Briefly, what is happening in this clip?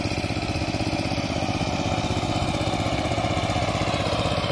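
Two-wheel hand tractor's single-cylinder diesel engine running steadily under way.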